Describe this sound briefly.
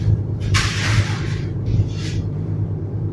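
Fishing boat's engine running with a steady low hum, and short scrapes and knocks now and then.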